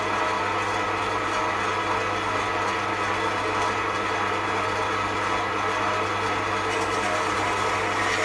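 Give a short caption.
Axminster MCB115SHD metal-cutting bandsaw: a few light clicks.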